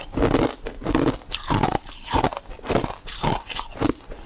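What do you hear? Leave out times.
A person biting and chewing ice cubes.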